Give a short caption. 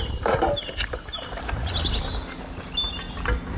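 Wild birds singing in short gliding chirps, over scattered clicks and scrapes of a knife cutting a mouthpiece into a fresh, moist willow stick.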